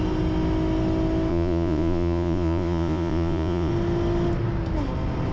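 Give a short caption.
Acura TL's V6 at full-throttle acceleration, heard from inside the cabin, its exhaust loud and open from a busted flex pipe, much like a muffler and resonator delete. The revs sag briefly.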